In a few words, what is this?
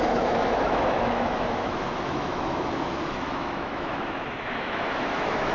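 vehicle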